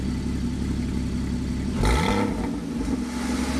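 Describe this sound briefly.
Porsche Cayman 981 GT4's 3.8-litre flat-six, warmed up, heard at its twin centre exhaust tips.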